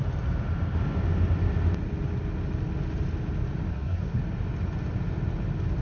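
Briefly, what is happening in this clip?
Steady low rumble of engine and tyre noise inside a vehicle's cabin while it drives along a highway.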